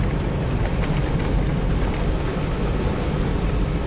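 Steady in-cab rumble of a Land Rover Defender 110 driving along a wet, muddy dirt track: engine and tyre noise with no letting up, and a few faint ticks.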